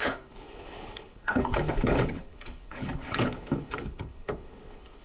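Clicks, knocks and rustling as a lithium battery is handled and pressed down into a snowmobile's battery box; the sharpest knock comes just after the start, with a run of smaller knocks through the middle.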